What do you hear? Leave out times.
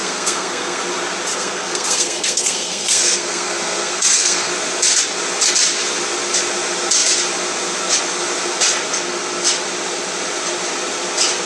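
Shop vacuum running with a steady whine.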